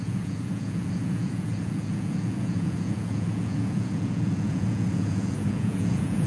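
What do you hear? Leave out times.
Caterpillar 120K motor grader's diesel engine working under load, a steady low drone.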